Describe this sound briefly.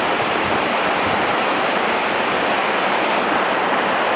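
Waterfall rushing: a steady, even hiss of falling water that holds the same level throughout.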